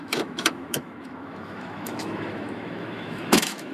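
A few light clicks in the first second, then the trunk lid of a 2014 Mazda 3 sedan being shut: one sharp slam about three and a half seconds in.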